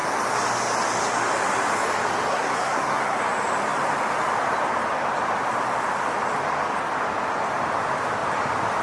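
Steady wash of city street traffic, an even rumble of passing cars with no single vehicle standing out.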